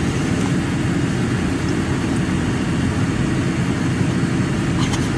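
Car air conditioning blowing with the engine running, a steady hum heard inside the car's cabin.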